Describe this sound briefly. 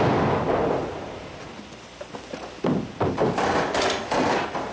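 Staged combat sounds of an assault on a building.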